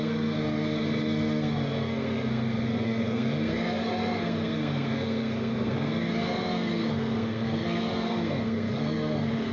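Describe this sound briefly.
Kobelco excavator's diesel engine running at a steady speed.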